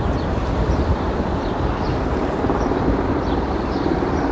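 Steady low outdoor rumble, with faint short high chirps now and then.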